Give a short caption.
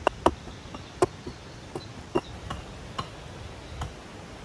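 Small hatchet chopping into a dry, weathered log as its top is hewn flat.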